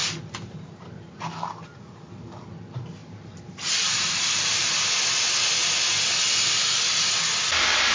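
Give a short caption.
Dyson Airwrap hair styler blowing a steady rush of hot air on its medium heat setting through the smoothing brush attachment.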